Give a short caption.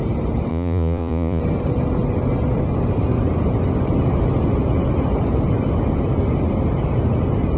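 Yamaha XSR900's inline three-cylinder engine running at a steady cruise on the road, mixed with heavy wind rush over the microphone at speed.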